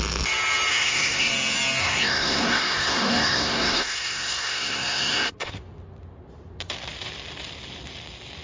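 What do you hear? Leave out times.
Metalworking sounds joined by edits.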